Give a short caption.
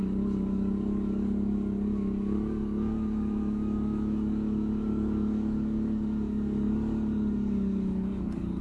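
ATV engine running under changing throttle.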